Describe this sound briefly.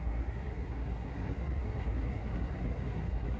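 Kotoden Kotohira Line electric train heard from inside the front car as it runs along the track. There is a steady heavy rumble of wheels on rail and running gear, with a few faint clicks.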